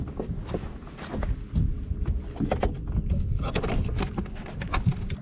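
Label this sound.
boat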